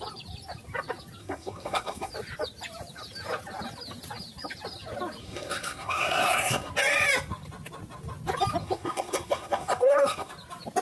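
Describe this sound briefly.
Free-range chickens and roosters clucking as they feed on scattered grain, over many quick taps.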